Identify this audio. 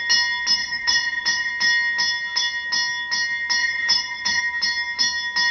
Sound effects > Vehicles
isbil02 kort
the ice cream truck
cream, ice, truck